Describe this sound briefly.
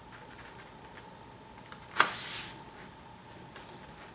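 A sheet of 8.5 by 11 paper rustling and crinkling under the hands as it is folded and pressed flat against a wooden tabletop.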